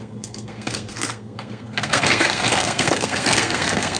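A clear plastic zip-top bag crinkling as it is handled and pulled open. Faint rustles at first, then steady crinkling from about two seconds in.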